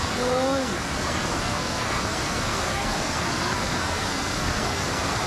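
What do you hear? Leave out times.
Steady roar of a waterfall cascading over rocks into a pool.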